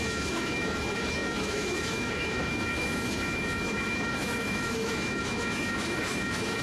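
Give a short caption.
Covered hopper cars of a freight grain train rolling past at a grade crossing, wheels rumbling and clacking on the rails. A steady high ringing of several tones from the active crossing bell sounds over it.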